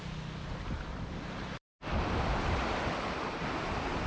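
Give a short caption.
Surf washing onto a beach, with wind buffeting the microphone.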